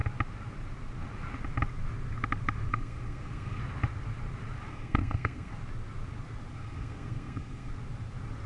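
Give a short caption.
A bicycle rolling along an asphalt path, heard from a handlebar-mounted camera: a steady low rumble of tyres and wind, with scattered clicks and rattles from the bike over small bumps.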